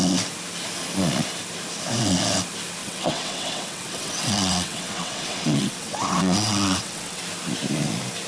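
Chocolate Labrador puppy snoring softly in its sleep, a short snore roughly every second, with one faint click about three seconds in.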